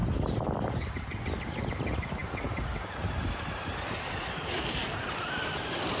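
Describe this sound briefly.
Wind on the microphone, with the brushed electric motor of a Traxxas Slash RC truck whining up and down in pitch as the truck accelerates and slows around the track.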